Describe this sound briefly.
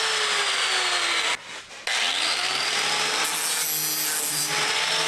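Electric angle grinder with a thin cutoff wheel cutting through rusty body sheet steel on a Datsun 510: a high motor whine over a harsh cutting noise. The pitch sags each time the wheel bites into the metal and rises again as it frees.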